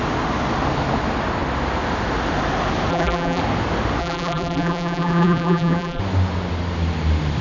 Soundscapes > Urban
2025 04 11 08h28 - Perpignan Saint-Assiscle - Rondpoint et autolaveuse
Subject : Close to a roundabout in Saint-assiscle, a street-cleaner passing by. Date YMD : 2025 04 11 08h28 Location : Saint-Assiscle France. Hardware : Zoom H2n. Weather : Processing : Trimmed and Normalized in Audacity. Notes : Facing west.
Perpignan, round-about, roundabout, Saint-assiscle, Street-cleaner